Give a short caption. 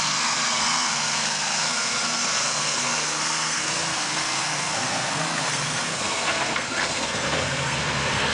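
A John Deere pulling tractor's turbocharged diesel engine runs at full throttle while dragging a weight-transfer sled.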